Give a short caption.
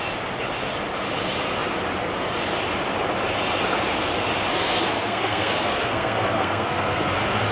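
Class 749 'Bardotka' diesel locomotive approaching from a distance, its engine drone growing steadily louder.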